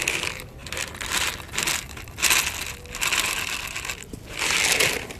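Plastic cat-food packet crinkling in several short bursts as dry kibble is shaken out onto concrete.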